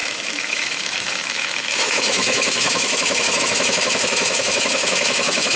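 Weeden No. 3 toy steam engine running: its small oscillating cylinder chuffs exhaust steam in a rapid, even beat. The sound is faint at first and gets clearly louder about one and a half seconds in.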